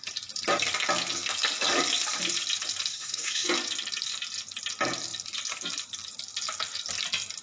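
Hot oil sizzling and crackling in a kadai around frying mustard seeds, cumin, curry leaves and turmeric, with a slotted spatula scraping through it in a few strokes.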